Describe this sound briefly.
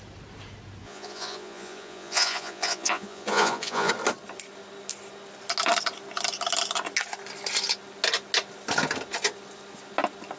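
Irregular clinks and clatters of a metal spoon against a glass mug and other kitchenware being handled on a counter while coffee is made, over a faint steady hum.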